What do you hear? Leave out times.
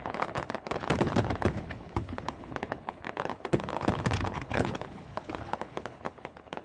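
Fireworks display: a dense, continuous barrage of bangs and crackling from bursting aerial shells.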